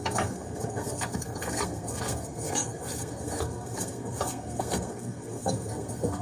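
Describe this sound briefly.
A new mower blade being seated on its deck spindle and its bolt and washer turned by hand: irregular light metallic clinks and scrapes.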